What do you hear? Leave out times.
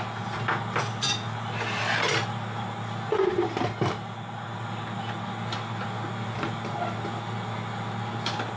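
Cookware clatter: a quick run of about six metal knocks.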